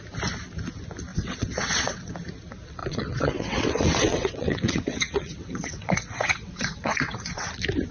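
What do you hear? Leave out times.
A teething French bulldog puppy gnawing on a frozen carrot: faint, irregular crunches and clicks of its teeth on the hard carrot.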